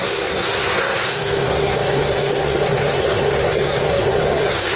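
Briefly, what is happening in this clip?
Vermeer BC1000XL drum brush chipper running at working speed, chewing up branches fed into its infeed, with wood chips blowing out the discharge chute.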